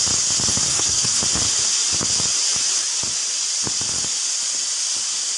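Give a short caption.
Aluminium pressure cooker whistling: steam hisses out loudly and steadily past the weight valve on the lid.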